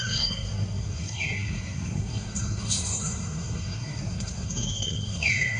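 Baby macaque giving high, thin squealing cries, several drawn-out calls about every couple of seconds, some sliding down in pitch and levelling off. A brief rustle comes about three seconds in.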